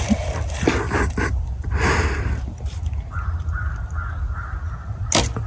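Youth compound bow at full draw, then fired with a back-tension release near the end: a sharp snap as the string is loosed, followed a moment later by a second, quieter snap.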